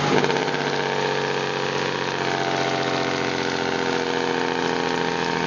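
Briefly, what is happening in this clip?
The 1965 White Freightliner cabover's Cummins 250 diesel running loud through straight pipes, heard from inside the cab as the truck drives.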